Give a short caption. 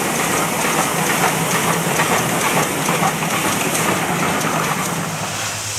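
Garratt steam locomotive hauling a passenger train past, its working exhaust mixed with the clatter of the coaches on the rails.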